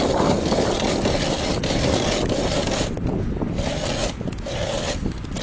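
Wind buffeting the microphone: a steady low rumble.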